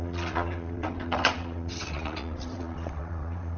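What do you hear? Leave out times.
Honda RC30 (VFR750R) V4 engine idling steadily, with scattered light clicks over the engine note.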